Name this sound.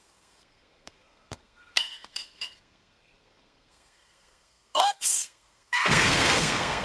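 explosion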